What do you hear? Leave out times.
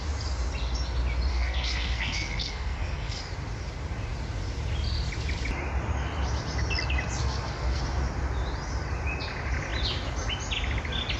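Outdoor ambience of small birds chirping in short, irregular calls, over a steady low rumble.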